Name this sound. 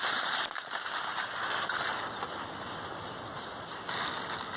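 rustling leaves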